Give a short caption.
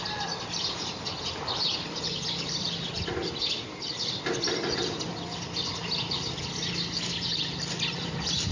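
Outdoor ambience of birds chirping in quick, repeated calls, over a faint steady low hum.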